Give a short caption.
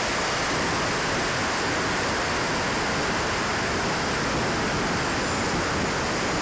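Turbine-powered RC jet in flight, heard from a camera on its own airframe: a loud, steady rush of wind and engine noise.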